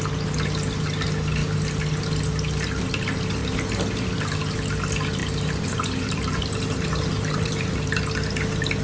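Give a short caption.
Aquarium hang-on-back filter's outflow trickling and splashing into the tank water, with a steady low hum underneath.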